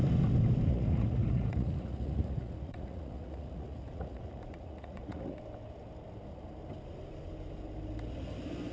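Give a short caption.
Off-road driving noise from a Suzuki Grand Vitara 2.4, heard from a camera mounted on its body: a low rumble of engine and tyres on a rough dirt track, with a few sharp knocks.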